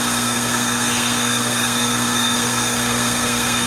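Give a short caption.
Steady electrical hum over a faint hiss.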